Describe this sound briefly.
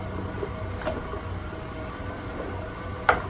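Battery-powered Thrill and Chase cat toy running: its small motor hums steadily as it turns the feathers under the plastic dome. A couple of sharp taps come over it.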